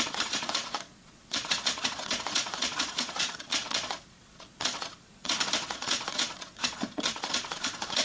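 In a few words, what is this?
typewriter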